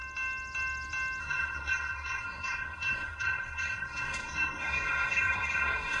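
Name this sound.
crossing bell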